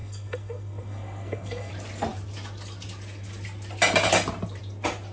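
Glass pot lid clattering as it is set back onto a metal pot of rice, loudest about four seconds in, after a few light clinks. A steady low hum runs underneath.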